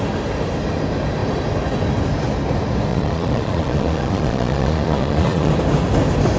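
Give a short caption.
Cars of a manifest freight train rolling past, a steady noise of wheels on rail.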